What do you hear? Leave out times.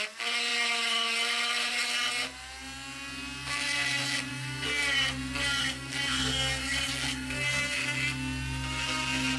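Flexible-shaft rotary carving tool, its speed set by a foot pedal, burring into plaster.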